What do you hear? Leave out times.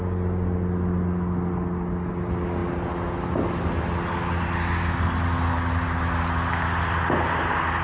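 An engine idles steadily with a low, even hum.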